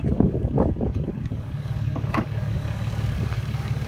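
Toyota Supra's naturally aspirated 2JZ-GE straight-six, fitted with an HKS intake and exhaust, idling steadily just after being started for the first time in a while.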